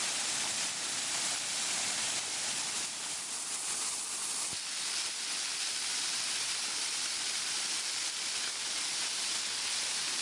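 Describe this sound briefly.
Wet-weather waterfall running full after heavy rain, water pouring over rock ledges and splashing into the pool below: a loud, steady, bright hiss of falling water.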